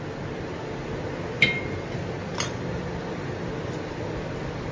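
A metal spoon clinking twice against a stainless-steel mixer-grinder jar as ghee is spooned in, the first clink ringing briefly, over a faint steady background noise.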